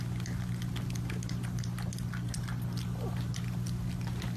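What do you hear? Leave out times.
Husky puppies lapping water from a stainless steel bowl: irregular small wet clicks and laps over a steady low hum.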